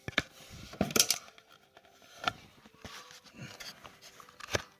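Sharp plastic clicks and knocks from a washing-machine drain pump being handled and its snap tabs worked apart: a few separate clicks, with a quick cluster about a second in and another loud one near the end.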